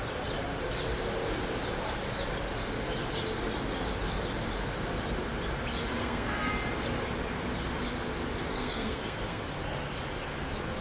Arset Aouzal Rd, Marrakesh, Morocco - Riad Helen
Et les oiseaux, et les voitures, de la terrasse.
12 March 2018, 10:09